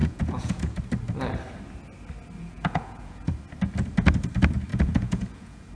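Computer keyboard typing: irregular runs of key clicks, pausing in the middle and thinning out near the end.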